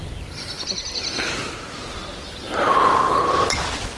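A single sharp click near the end: a driver's clubhead tapping a teed golf ball during a small practice swing, nudging it off the tee by accident.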